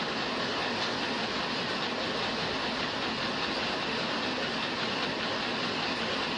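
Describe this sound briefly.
Heidelberg SORMZ two-colour sheet-fed offset press running steadily while printing, an even, unbroken machine noise at a constant level.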